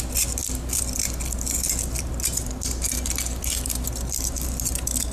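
Aluminium foil strip being crumpled and rolled between the fingers into a thin rod, crinkling with an irregular run of sharp crackles.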